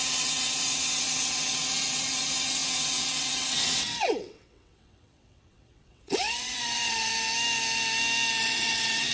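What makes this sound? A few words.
air buffer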